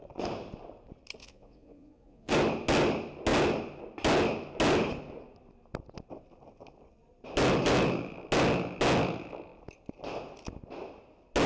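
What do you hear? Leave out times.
Semi-automatic pistol shots fired in quick strings of five to seven.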